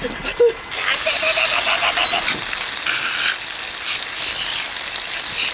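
Beef frying in a heavily oiled pan, with a steady loud sizzle and hot oil spitting, plus a sharp pop about half a second in. A man's startled cries come over it as the oil spatters: too much oil in the pan.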